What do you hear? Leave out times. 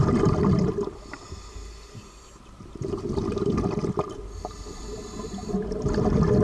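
Scuba diver breathing through a regulator underwater.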